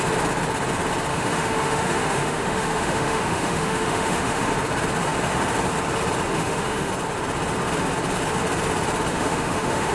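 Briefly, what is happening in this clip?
Car running, heard from inside the cabin: a steady, unbroken hum.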